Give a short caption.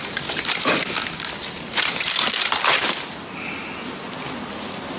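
Scissors cutting open a sealed document folder, in four short bursts of snipping and rustling.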